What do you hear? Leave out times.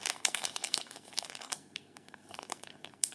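Thin clear plastic toy bag crinkling and crackling as fingers work it open. The crackling is irregular, with a couple of brief lulls.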